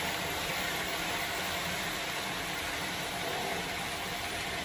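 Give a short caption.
Model freight train running on the layout track, a steady rolling rumble.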